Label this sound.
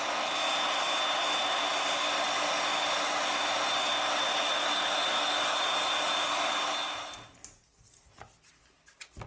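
heat gun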